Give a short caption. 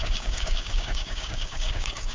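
A dog panting steadily, in quick even breaths.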